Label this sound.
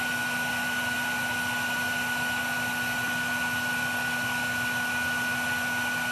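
vacuum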